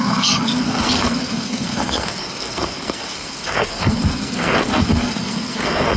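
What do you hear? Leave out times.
Prairie grassland sound with a steady high buzz of crickets and other insects.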